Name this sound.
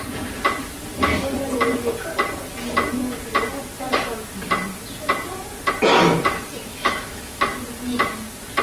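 ticking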